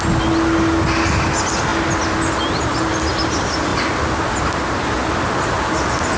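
Outdoor winter pasture ambience: a steady rushing background with a low hum that comes and goes, and faint, short high chirps of small birds scattered throughout.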